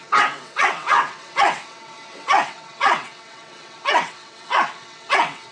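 A chihuahua barking about ten sharp barks in quick bursts, each dropping slightly in pitch, at the steady drone of a vuvuzela played from a phone app.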